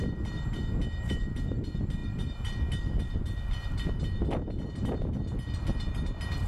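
Railroad grade-crossing warning bell ringing at a steady, rapid rate while the crossing gates lower, over heavy wind rumble on the microphone.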